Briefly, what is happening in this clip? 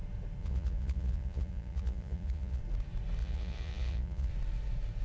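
Steady low rumble of tyre and road noise inside a Tesla Model 3's cabin as it drives slowly over snow-covered streets on its stock 18-inch all-season tyres, with a faint steady tone above it.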